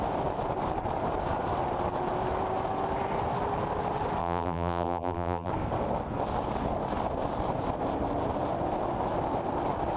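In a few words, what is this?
race car engine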